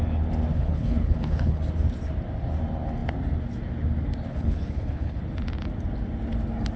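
Steady low engine-like hum with a faint background hiss and a few scattered clicks.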